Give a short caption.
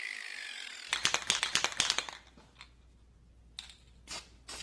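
Electric angle grinder spinning up and grinding down the side of a metal dirt-bike foot peg clamped in a vise, in two long passes with a brief pause between.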